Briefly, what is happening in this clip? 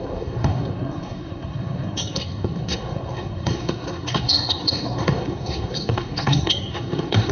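Basketball bouncing on a concrete court during a game, with irregular thumps.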